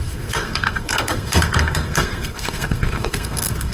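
Irregular light clicks and taps of a hand wrench working the 10 mm oil-filter cover bolts on a Suzuki LT230S Quadsport's engine case as they are loosened.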